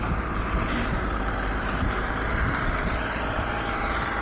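A John Deere compact tractor's diesel engine running steadily as the tractor moves forward through deep snow.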